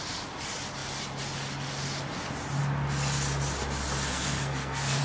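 Hand abrasive scrubbing back and forth over the metal bed of a wood lathe to take off surface rust, a scratchy rasp in repeated strokes. A low steady hum comes in about a second in and grows louder about three seconds in.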